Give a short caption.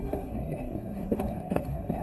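Garden-scale model train running along its outdoor track, heard from on board: a steady wheel rumble with frequent clicks over the rail joints.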